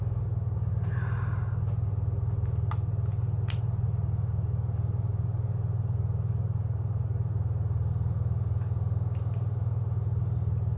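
Steady low hum that holds at one even level throughout, with a few light clicks of a lipstick case being handled two and a half to three and a half seconds in.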